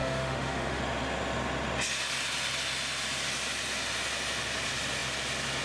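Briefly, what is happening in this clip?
Truck-mounted borewell drilling rig running steadily with a low engine hum.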